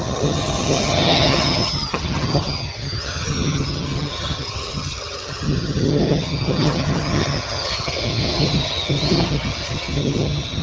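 The two 50 mm electric ducted fans of a radio-controlled hovercraft running, with a rush of air. A thin high whine wavers up and down in pitch with the throttle and slides lower toward the end.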